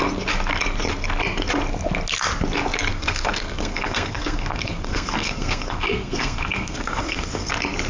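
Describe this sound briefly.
Close-miked chewing of a big mouthful of Subway paneer tikka wrap: continuous wet, clicking mouth sounds, with a few louder clicks.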